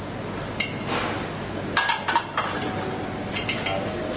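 Kitchen clatter: stainless steel pans and utensils clinking a few times, with a cluster of knocks about halfway through, over a steady background hum.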